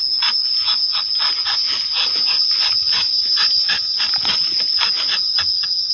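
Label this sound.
tapping knife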